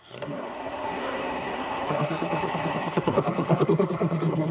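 Mini lathe starting up about half a second in and then running steadily with a pitched motor and gear whine, turning a brass rod in its four-jaw chuck while the end is faced off.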